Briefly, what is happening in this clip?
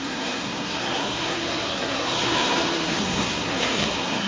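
Stihl KM 130 combi-engine brushcutter (4-MIX engine) running unevenly at low speed.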